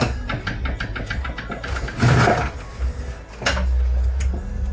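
Handling noises from work on a partly dismantled laser printer: a knock as a screwdriver is set down on the wooden desk, a quick run of clicks, a louder scraping rustle a little past two seconds in, and another click just before four seconds.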